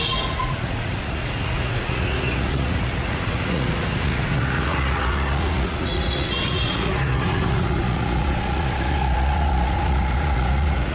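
Street traffic heard from a moving motorbike: the steady low hum of scooter and motorcycle engines running, getting louder in the last few seconds. Two short high-pitched tones stand out, one just after the start and one about six seconds in.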